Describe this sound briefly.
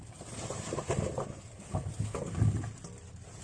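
Chunks of raw potato, carrot and green beans set down one by one in a glass baking dish: irregular soft knocks and taps, with the rustle of a plastic food glove, over a steady faint hiss.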